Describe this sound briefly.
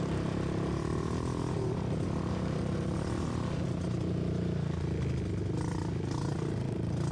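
ATV engine running while riding.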